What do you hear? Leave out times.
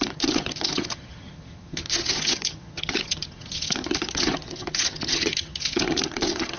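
A handful of eight translucent plastic six-sided dice rattled in the hand and rolled onto a book, clattering to a stop, again and again.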